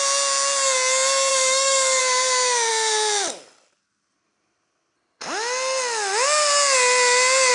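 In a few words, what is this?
die grinder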